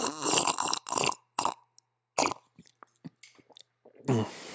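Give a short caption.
A man burping loudly.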